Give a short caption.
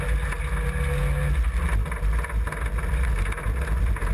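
Interior sound of a stripped Mitsubishi Sigma's four-cylinder engine running as the car is driven on dirt, heard through the open, glassless window frames with wind and road noise. In the later part there are scattered knocks and rattles from the bare body.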